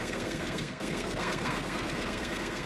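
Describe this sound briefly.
Film soundtrack of rapid Tommy gun fire, mixed with a man's cries.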